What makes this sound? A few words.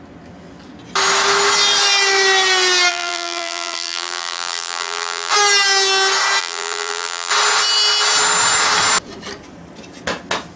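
router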